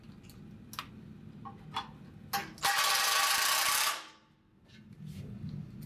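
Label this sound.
power drill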